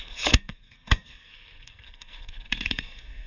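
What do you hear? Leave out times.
Fireworks going off close by: about a dozen sharp bangs at irregular intervals.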